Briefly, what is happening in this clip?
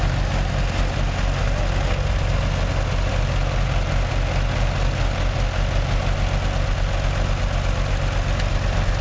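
1942 Farmall Model A tractor's four-cylinder gasoline engine running steadily, close by, with a deep even throb.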